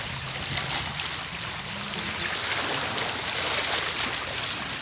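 Calm sea water lapping and trickling at the shoreline in a steady wash.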